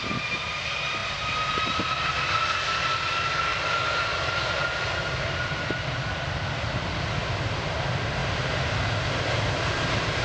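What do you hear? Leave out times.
Airbus A330 twin jet engines at takeoff power on the takeoff roll.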